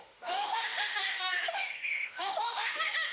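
Baby laughing hard, belly laughs in three long runs with short breaks for breath between them.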